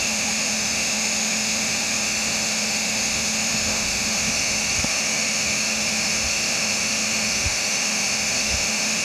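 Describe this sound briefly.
Upholstery cleaning machine's motor running steadily: an even hiss over a constant low hum.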